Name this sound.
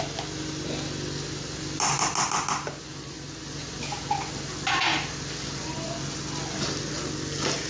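pot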